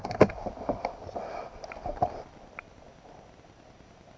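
Knocks and clicks of guns being handled at a wooden table, a rifle laid down on the boards and a shotgun picked up. A quick run of knocks in the first two seconds, then it goes quiet.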